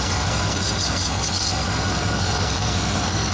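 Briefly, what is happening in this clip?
1972 Farmall Cub's four-cylinder flathead engine idling cold, soon after a cold start at around freezing with the engine not run for months.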